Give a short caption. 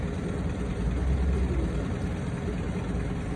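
Flatbed recovery truck's engine idling steadily with a low hum.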